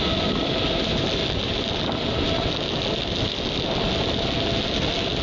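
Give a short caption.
Steady rush of wind over the microphone and a KTM Tombstone mountain bike's tyres rolling fast on tarmac, with a faint hum that comes and goes.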